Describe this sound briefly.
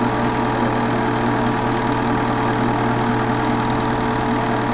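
Steady hum of a movie projector's motor and fan running, unchanging throughout.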